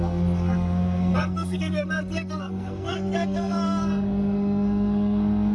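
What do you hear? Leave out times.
Car engines droning at motorway speed, heard from inside a 1990s Honda Civic's cabin. The engine note climbs and drops a couple of times as the throttle changes, over road and wind noise.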